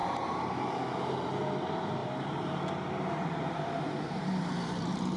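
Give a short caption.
Off-road SUV engine running under load as the vehicle pulls through a muddy course.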